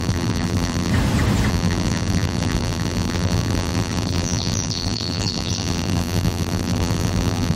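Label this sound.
aircraft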